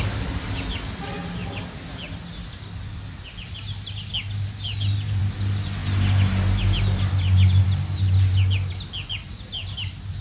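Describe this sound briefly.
Young chickens peeping and clucking as they forage, with many short high peeps throughout.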